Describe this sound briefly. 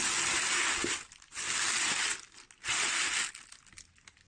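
Tissue paper crinkling and rustling as a hand presses and folds it into a cardboard box. The rustling comes in several bursts.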